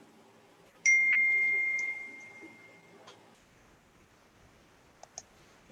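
A single high chime rings out about a second in and fades away over about two seconds. A few faint clicks follow near the end.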